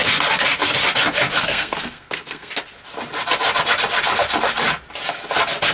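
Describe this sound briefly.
Sandpaper rubbed back and forth by hand on Schedule 40 PVC pipe in quick scratchy strokes, with a few brief pauses, roughing up the pipe's surface before gluing.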